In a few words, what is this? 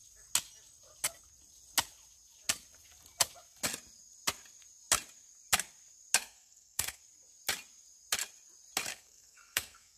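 hoe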